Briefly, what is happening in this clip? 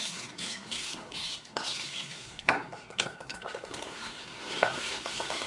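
A clutch pressure plate being cleaned with aerosol cleaner and a rag.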